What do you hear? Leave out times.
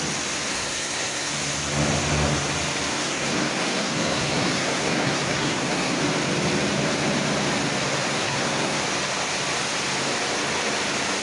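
Kärcher pressure washer blasting a jet of water against soot-covered walls: a steady, loud hiss of spray over a low hum.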